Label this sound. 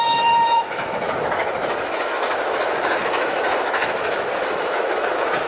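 steam train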